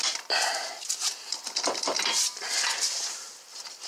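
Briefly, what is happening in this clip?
Irregular light metallic clinks, knocks and rattles, with some scraping between them, as the front CV axle is worked by hand to pull it out of the steering knuckle.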